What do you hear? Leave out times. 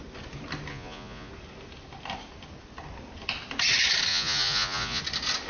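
Hands handling a plastic-chassis RC car and its wiring: faint clicks and taps.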